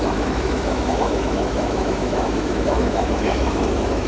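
Aquarium water bubbling and trickling steadily over a low, steady hum.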